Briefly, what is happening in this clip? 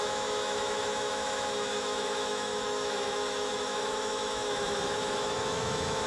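Four brushless motors and propellers of an XHover 230 mini quadcopter whining in flight, heard from its onboard camera: several close pitches held together that drift slowly.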